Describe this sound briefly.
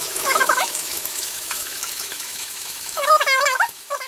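Chicken meatballs deep-frying in hot oil in a steel kadai.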